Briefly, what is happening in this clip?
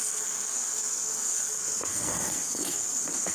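A steady high-pitched trill.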